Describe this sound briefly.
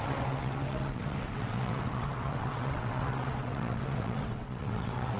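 Steady low hum of an idling engine over a wash of outdoor noise.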